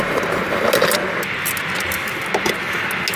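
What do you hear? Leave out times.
Hand-tool work on a car door: scattered sharp clicks and knocks of a screwdriver, fixings and the plastic inner door carrier being undone and lifted away.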